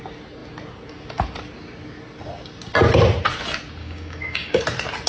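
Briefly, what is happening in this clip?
Irregular clicks, taps and short rustling knocks as bottles, a plastic cup and small packets are handled and set down on a stone countertop, with a few louder clatters; a faint steady hum sits underneath.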